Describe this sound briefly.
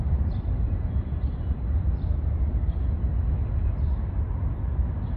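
Steady outdoor city background noise, led by a low rumble.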